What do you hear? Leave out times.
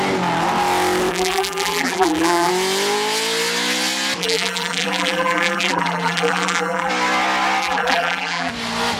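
Lotus LT5 5.7-litre 32-valve V8 of an Opel Kadett C hillclimb racer at full throttle, loud. Its note repeatedly rises through the revs and drops at each gear change, over several separate passes.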